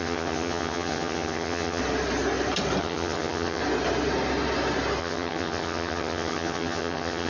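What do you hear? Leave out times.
Excavator's diesel engine running steadily under load as it works its bucket.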